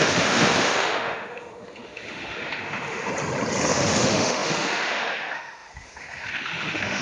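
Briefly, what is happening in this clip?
Small sea waves breaking on a pebble beach and washing up over the shingle.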